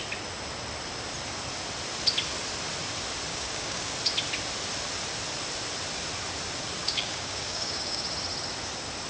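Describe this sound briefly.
A steady, high-pitched insect chorus drones without a break.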